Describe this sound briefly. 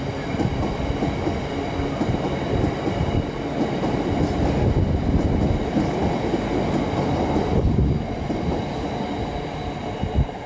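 Freight train of red bogie box wagons rolling past, the wheels clattering and knocking over rail joints and points in an uneven run.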